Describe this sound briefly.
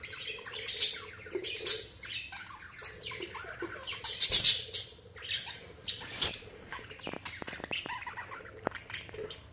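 Pet budgerigars chirping and squawking in many short, high calls.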